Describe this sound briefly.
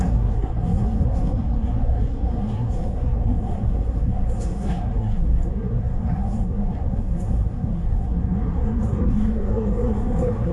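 Inside a moving city bus: steady engine and road rumble with a faint drive whine.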